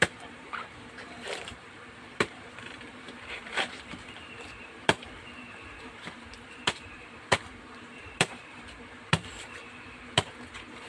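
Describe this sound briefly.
Machete chopping banana trunk into small pieces.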